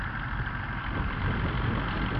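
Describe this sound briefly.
Farm tractor engine running steadily under load while pulling a hay rake to windrow cut alfalfa, growing gradually louder as it comes closer.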